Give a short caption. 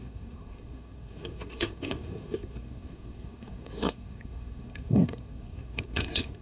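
Handling noise as a pole is pressed and seated into plastic pipe clamps on a metal base plate: scattered small clicks and knocks.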